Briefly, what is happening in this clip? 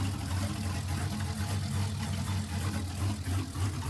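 Swapped 6.0-litre LS V8 with a stage 4 TSP camshaft, in a Ford Lightning clone truck, running steadily at idle.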